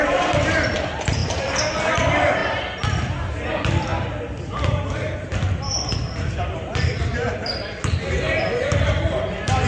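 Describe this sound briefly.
A basketball being dribbled on a hardwood gym floor, its bounces thudding again and again through a live game, with players' voices calling out and echoing in the large gym.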